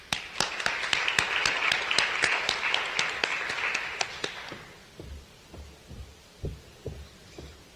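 Audience applause: a small crowd clapping, with one close clapper's sharp claps at about four a second standing out, fading away about four and a half seconds in. A few soft low thumps follow near the end.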